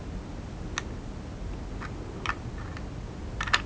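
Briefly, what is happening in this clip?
Irregular light metallic clicks and taps of a small open-end wrench working on an antenna connector nut as it is tightened, in small clusters with short gaps between.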